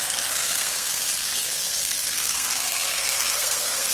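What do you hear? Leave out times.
Unniyappam batter sizzling as it deep-fries in hot oil in the wells of a cast-iron unniyappam pan.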